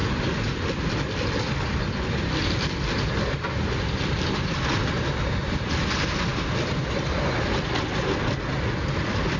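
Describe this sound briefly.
Wagons of an empty freight train rolling past close by: steady, loud noise of steel wheels on the rails, with the clickety-clack of the wheels running over the rail joints.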